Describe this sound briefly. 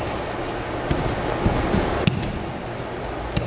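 Scattered thuds and slaps on a training mat, about eight in all: bare feet and a thrown aikido partner's breakfalls. A steady low hum runs underneath.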